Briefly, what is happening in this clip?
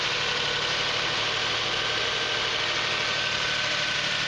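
Toyota Sienna V6 engine idling steadily under the open hood, with the new radiator installed. A steady rushing hiss with a faint, slightly wavering high whine over a low hum.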